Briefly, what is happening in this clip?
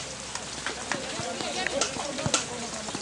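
Football match sound from the touchline: players calling and shouting across the pitch, with scattered sharp taps and thuds.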